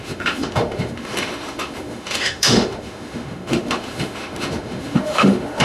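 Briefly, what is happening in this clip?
A blue plastic ceiling electrical box being worked into a hole in the drywall by hand: scattered clicks, knocks and scraping of plastic against the ceiling.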